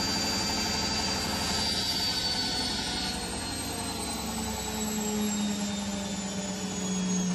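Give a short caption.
BEKO WRE6512XWWE front-loading washing machine on a high-speed spin at 1000 rpm: a steady loud rush of the drum with a high motor whine. The spin is the one where this machine vibrates heavily despite replaced shock absorbers, drum and feet.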